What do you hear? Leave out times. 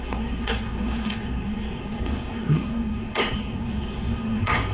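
Metal spoon stirring a crumbly flour mixture in a glass bowl, with a few sharp clinks of the spoon against the glass.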